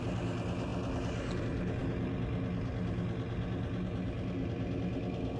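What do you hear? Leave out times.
Gas furnace running, its motors giving a steady, even hum.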